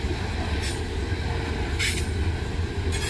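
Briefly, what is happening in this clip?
Norfolk Southern coal train's hopper cars rolling steadily past: a continuous heavy rumble of wheels on rail, broken by scattered sharp clicks and clanks.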